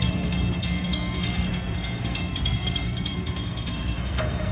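Freight train cars rolling away on the rails: a steady low rumble with faint clicking and thin high tones from the wheels.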